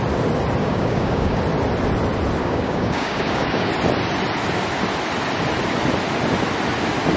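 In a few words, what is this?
stream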